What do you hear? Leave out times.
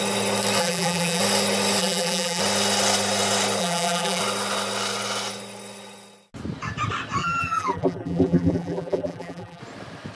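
Benchtop bandsaw running and cutting through a wooden board: a steady motor hum under the rasp of the blade in the wood.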